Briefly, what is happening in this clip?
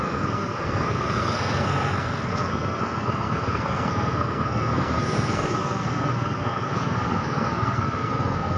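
Vehicle engine running steadily on the move, with road and wind noise and a constant high whine.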